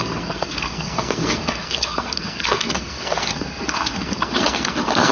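A horse eating feed from a bucket: irregular crunching and rustling as its muzzle works through the feed, loudest about four and a half seconds in.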